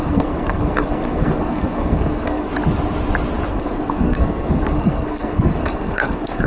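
Close-up crunching and chewing of crisp brown snack sticks, with irregular sharp cracks as they are bitten and broken; the loudest cracks come a little past the middle. A faint steady hum sits underneath.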